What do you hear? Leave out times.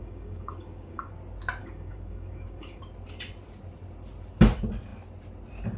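Food-prep handling sounds: scattered light clicks and taps of a knife and ingredients on a cutting board.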